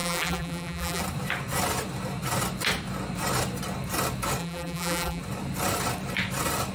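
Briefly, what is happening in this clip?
Cauliflower being grated on a metal box grater.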